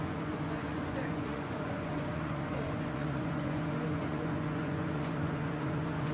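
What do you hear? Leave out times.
Komori Lithrone LS 40 eight-colour sheetfed offset press running at production, a steady mechanical din with a constant hum of several pitches over it.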